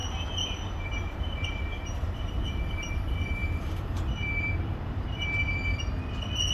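Loaded ballast wagons of a freight train rolling past on the rails: a steady low rumble with short high-pitched wheel squeals coming on and off, the squeal turning steadier and louder near the end.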